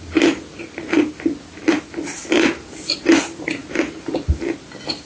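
Close-up chewing of dry chalk, a crisp crunch at each bite-down in a steady rhythm of about three chews every two seconds.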